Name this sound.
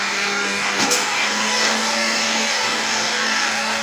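wood lathe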